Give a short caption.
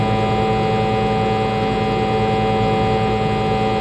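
Steady low hum of a 100 Hz sine test tone played through a wah pedal circuit, with several fainter overtones above it and no change in level.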